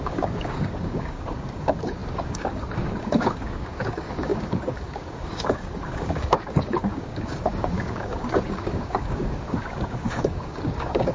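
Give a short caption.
Small waves lapping and slapping against the hull of a small boat rocking on choppy water, with wind on the microphone: a steady wash broken by frequent small irregular knocks.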